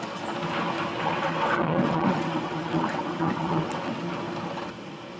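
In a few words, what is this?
rainstorm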